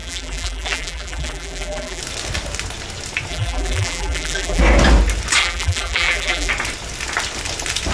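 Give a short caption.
Leftover cooked rice sizzling in ghee in a non-stick frying pan.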